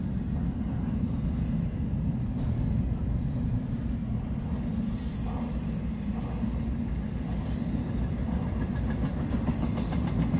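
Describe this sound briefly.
BNSF double-stack intermodal freight train rolling past: a steady low rumble of steel wheels on rail, with brief high wheel squeals a few times.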